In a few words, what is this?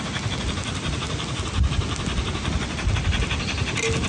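dog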